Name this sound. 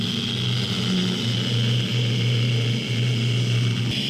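angle grinder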